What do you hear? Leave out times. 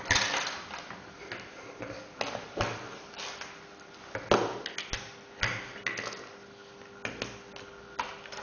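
Irregular clicks, taps and knocks of banana-plug leads being plugged in and modules handled on a tabletop, with louder clusters of clatter, over a faint steady hum.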